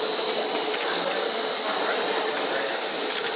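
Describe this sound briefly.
Snack pellet production line machinery running: a loud, even mechanical noise with a constant high whine and a few faint clicks.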